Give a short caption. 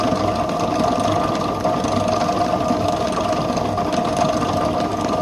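Electric bakery stand mixer running steadily as its beater whips butter cream icing in a steel bowl: an even motor hum with a constant mid-pitched whine that does not change.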